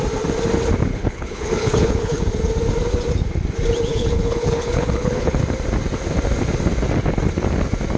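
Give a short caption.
Electric go-kart motor whining under way, its pitch rising and falling as the kart speeds up and slows through the corners, over a heavy rumble.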